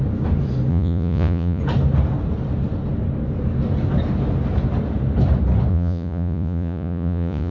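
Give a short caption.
Duewag B80D light-rail car running on its track, heard from inside: a steady low rumble of wheels and motors with a falling motor hum.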